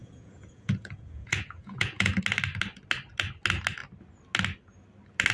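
Plastic parts of a toy cement mixer truck clicking and rattling as they are handled and pulled apart: about a dozen short, clattery bursts in quick succession.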